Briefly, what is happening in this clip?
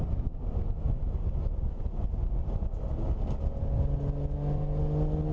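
BMW E30 race car's engine heard from inside the cabin at racing speed, over road and wind noise.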